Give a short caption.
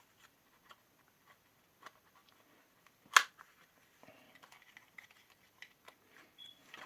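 Small cardboard cosmetics box being handled and opened: scattered light clicks and rustles of the paperboard.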